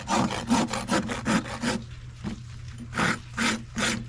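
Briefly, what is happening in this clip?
Hoof rasp being drawn across a horse's hoof during a trim.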